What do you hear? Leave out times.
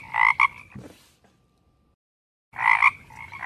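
Wind-up tin frog toys running.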